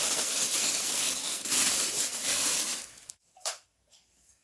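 Thin plastic bag crinkling and rustling as it is pulled down over a basket. It stops about three seconds in, with one brief rustle after.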